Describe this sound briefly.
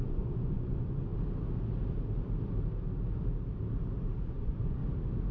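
Ford Fiesta 1.0 EcoBoost three-cylinder turbo car driving at a steady speed: an even, low rumble of engine, tyre and wind noise, with no revving or gear changes.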